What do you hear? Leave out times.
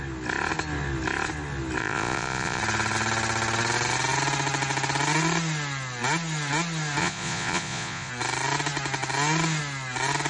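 Yamaha F1ZR two-stroke single-cylinder engine, freshly rebuilt with an RXS piston, running through an underbone expansion-chamber exhaust with a carbon silencer while it is run in. The throttle is blipped over and over.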